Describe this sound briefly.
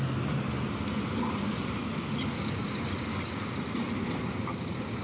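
Diesel lorry engine running steadily as the truck is driven slowly across to another fuel pump.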